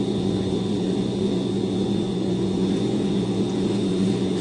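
Steady electrical hum of a running appliance or motor at a low pitch, with a faint high whine above it. There is a light rustle of paper near the end.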